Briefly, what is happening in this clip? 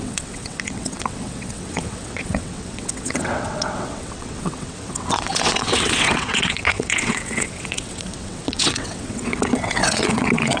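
Close-miked biting and chewing of honeycomb on a warm kirimochi rice cake: crackly clicks from the wax comb and sticky, chewy mouth sounds.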